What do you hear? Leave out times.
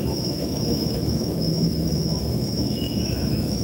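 Insects chirring in one steady high tone, with shorter, lower chirps now and then, over a low background rumble.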